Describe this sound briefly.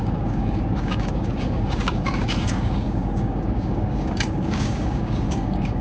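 Steady low hum of a parked car running, heard from inside the cabin, with faint scattered clicks and rustles of a paper food box being handled while eating.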